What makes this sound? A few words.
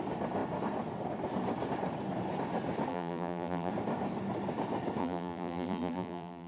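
passenger train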